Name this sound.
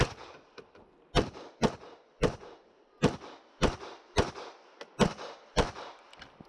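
pistol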